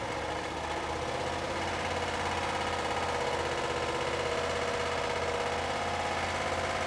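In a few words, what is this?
van engine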